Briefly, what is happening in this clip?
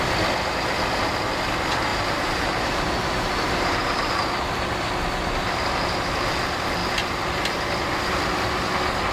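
Valtra tractor's diesel engine running steadily under load while it pulls a five-furrow reversible plough through stubble.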